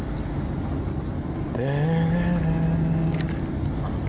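Steady low rumble of wind and sea on the microphone. About two seconds in, a motor's hum rises a little in pitch and then holds steady for about a second and a half.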